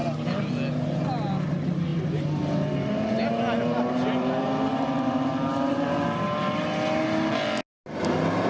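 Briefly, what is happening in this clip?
Several saloon race cars' engines running hard on a dirt circuit, their pitch climbing and falling again and again as they accelerate and change gear.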